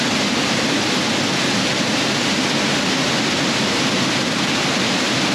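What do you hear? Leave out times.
Waterfall in a rocky canyon: a loud, steady rush of falling water.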